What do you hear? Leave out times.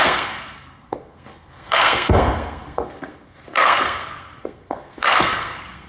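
Baseball bat striking balls again and again in an indoor batting cage.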